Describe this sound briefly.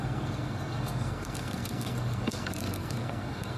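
Clear adhesive tape being handled and cut with scissors: a few short, sharp clicks and snaps.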